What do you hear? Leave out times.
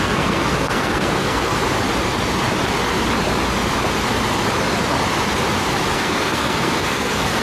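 A stream's flowing water, a steady even hiss.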